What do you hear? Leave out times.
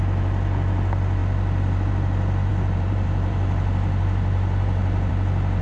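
A widebeam canal boat's engine running steadily under way, a constant low hum.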